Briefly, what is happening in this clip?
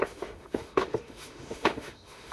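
Hard plastic air cleaner cover being worked onto a Briggs & Stratton V-twin Intek engine by hand: irregular clicks, knocks and scrapes of plastic against the engine as the cover is pushed and fiddled at. It does not want to line up.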